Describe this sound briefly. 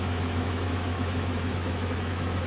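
Diesel engine of a Powertrac Euro 55 tractor running steadily under load as it drives a rotavator through a flooded paddy field.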